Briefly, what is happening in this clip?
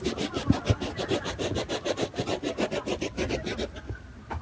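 Miniature dachshund puppy digging at the floor with its front paws.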